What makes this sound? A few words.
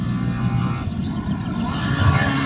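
car engine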